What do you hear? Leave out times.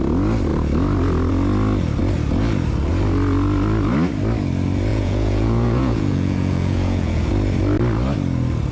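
Off-road motorcycle engine running hard and revving up and down over and over as the throttle is worked, with no let-up.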